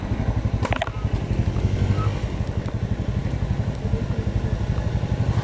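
Small motorcycle engine running steadily at low speed, with a fast even pulse. There is one sharp click about half a second in.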